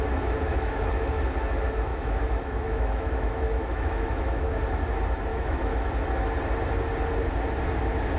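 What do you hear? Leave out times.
Class 189 (Siemens ES64F4) electric locomotive running, heard from inside the driver's cab: a steady low rumble with a constant hum over it.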